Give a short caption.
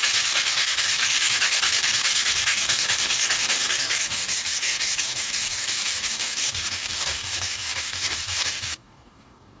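Rapid back-and-forth hand sanding of a rusty steel bread-cutter blade.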